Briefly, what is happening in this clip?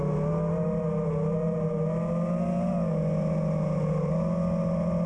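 FPV drone's brushless motors and propellers whining at fairly steady throttle, the pitch wavering slightly with small throttle changes.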